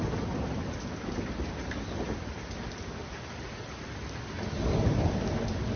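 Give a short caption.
Steady rain falling with scattered drops tapping, while thunder rumbles swell and fade several times.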